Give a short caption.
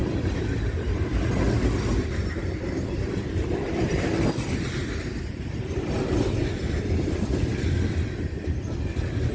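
Coal cars of a freight train rolling past close by: a steady rumble of steel wheels on the rails.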